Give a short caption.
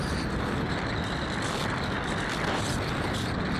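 Steady rushing noise of wind and motor picked up by a camera aboard an FPV model plane in flight, with a faint high whine.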